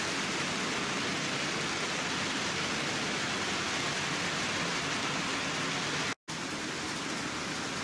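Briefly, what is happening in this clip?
HO-scale model train of 40-foot ice-bunker reefer cars rolling along the layout track.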